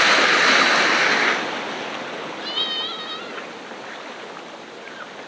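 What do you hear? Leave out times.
Ocean surf washing onto a beach, rising and falling.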